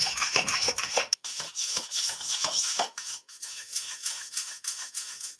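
Thick gram-flour (besan) batter being beaten with a spoon in a stainless steel bowl: quick, irregular scraping and clicking strokes of metal on the bowl. A faint steady hum sits under it from about one and a half seconds in.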